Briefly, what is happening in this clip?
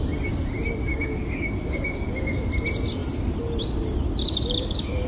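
Songbirds singing in spring woodland, with many short phrases of high, quick notes, some fast runs of repeated notes, over a steady low background noise.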